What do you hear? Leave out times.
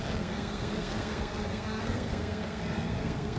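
3DR Solo quadcopter's motors and propellers humming steadily, picked up by the camera mounted on the drone itself.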